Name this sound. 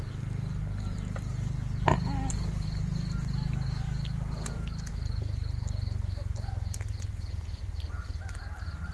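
insect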